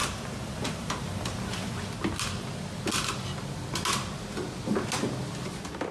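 Shoes stepping up the rungs of a wooden ladder: a series of sharp, irregular knocks and clicks, roughly one a second, over a steady low hum.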